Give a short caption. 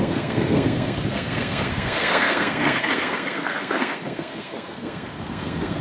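Wind rushing over the microphone of a camera moving down a ski slope, with edges scraping and swishing over packed snow.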